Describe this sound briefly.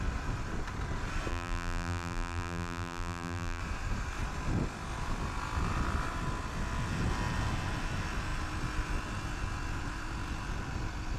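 Suzuki DR250S single-cylinder trail bike being ridden along, its engine running steadily under a dense rush of wind and road noise.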